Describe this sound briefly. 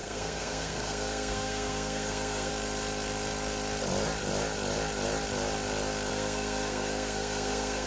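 Small two-stroke portable generator engine running under the load of a bank of halogen lamps.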